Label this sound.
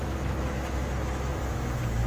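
backhoe loader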